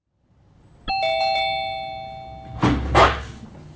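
Doorbell chime, a two-tone ding-dong, higher note then lower, struck about a second in and ringing on as it fades. It is cut off by two short noisy sounds as the door is opened.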